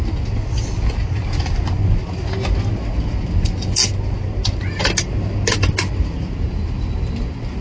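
Handling noise as a full-face motorcycle helmet is pulled on and its chin strap is fastened, with a few sharp clicks: the loudest about three and a half seconds in, then a quick cluster a couple of seconds later.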